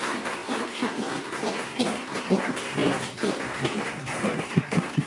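Audience applauding, a steady patter of many hands clapping that thins and dies away near the end.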